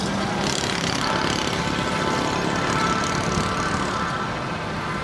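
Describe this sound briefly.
Steady low rumble and hum of background noise.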